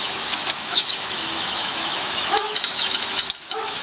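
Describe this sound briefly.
Antique mechanical spit roast being wound by its hand crank: the crank turning the gear train inside the box, with a dense run of clicks and rattles that breaks off briefly a few times.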